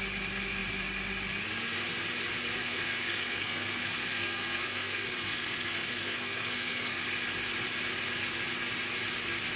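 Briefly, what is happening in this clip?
Electric countertop blender running at a steady speed with an even motor hum.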